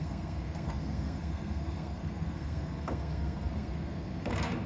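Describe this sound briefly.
A steady low rumble with a couple of light clicks.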